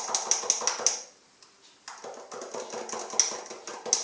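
Glass of iced coffee being stirred: quick light clinks of the stirrer against the glass, a pause of about a second, then slower clinking again. The stirring mixes the coffee foam down into the milk.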